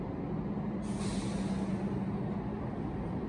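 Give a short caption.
Budd R32 subway train at a station platform.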